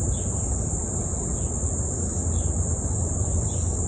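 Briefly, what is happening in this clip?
A steady, high-pitched chorus of insects trilling without a break.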